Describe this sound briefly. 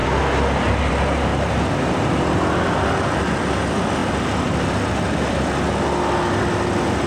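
Steady road traffic noise, mostly the diesel engines and tyres of heavy trucks, among them a Mercedes-Benz fuel tanker tractor, passing close by.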